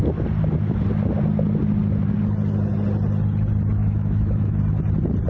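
An engine running steadily: a low, even drone over a rumble.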